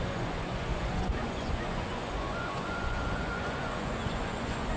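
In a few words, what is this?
ambience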